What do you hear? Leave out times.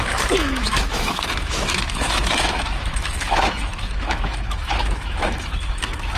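Irregular clattering knocks and taps over a steady low hum.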